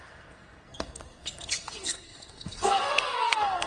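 Table tennis rally: sharp clicks of the celluloid ball off rackets and table, then a player's loud, long shout of celebration as the point is won, falling in pitch, the loudest sound.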